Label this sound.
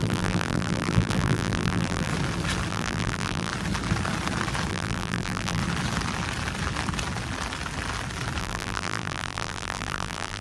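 thunder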